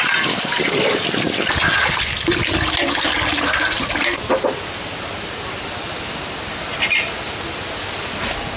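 Water splashing and pouring, with a few sharp clicks, for about the first four seconds. It then gives way to a quieter background with a few short high chirps.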